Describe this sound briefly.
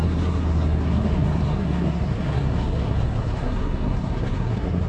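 Semi truck's diesel engine running on the road, heard from inside the cab, over steady road noise.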